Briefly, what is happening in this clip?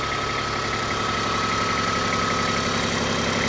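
Iseki TPC153 crawler tractor's three-cylinder diesel engine idling steadily.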